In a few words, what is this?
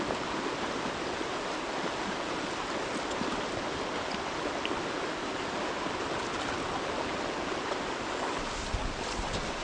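stream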